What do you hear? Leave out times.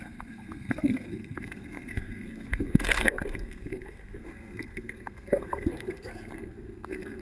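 Water sloshing and gurgling around a GoPro camera in its waterproof housing as it moves at and just below the surface. The sound is muffled, with a low rumble and frequent sharp clicks and knocks.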